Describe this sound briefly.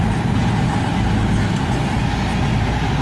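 Vehicle engine and road noise heard from inside the cabin as it moves slowly: a steady low rumble.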